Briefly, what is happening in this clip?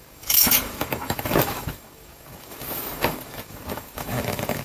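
Cardboard cereal box being handled and turned over.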